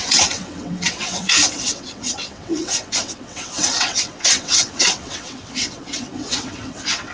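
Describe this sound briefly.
Sliding ratchet-track reel seat on a rigid sea fishing rod being worked by hand while it is jammed, giving faint irregular clicks and scraping rubs as the loosened seat is forced along its track.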